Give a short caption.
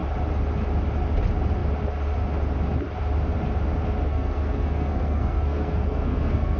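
Steady low rumble of engine and road noise inside the cabin of a moving vehicle.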